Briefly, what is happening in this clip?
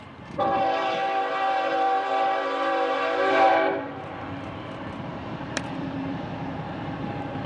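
GE ES44AH diesel locomotive's horn sounding as the freight train approaches.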